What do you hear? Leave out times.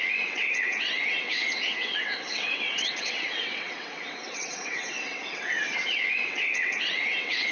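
Many small birds chirping and singing together.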